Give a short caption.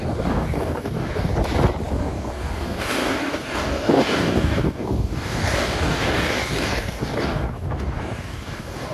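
Wind rushing over the microphone while skiing downhill.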